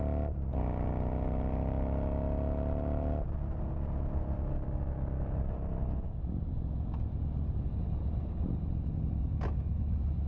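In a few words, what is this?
motorcycle engine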